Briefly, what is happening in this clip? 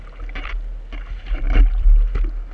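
Whitewater of breaking surf washing over and splashing against a surfboard, with a deep rumble of water against the microphone.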